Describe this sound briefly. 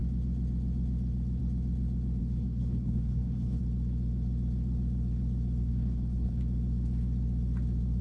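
2007 Jeep Grand Cherokee SRT8's 6.1-litre Hemi V8 breathing through a Borla S-Type cat-back exhaust. It gives a few throttle blips.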